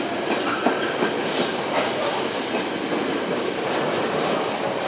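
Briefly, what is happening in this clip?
Container freight train passing close by at steady speed: a continuous rolling rumble of the wagons with frequent clicks and clatter as the wheels run over rail joints.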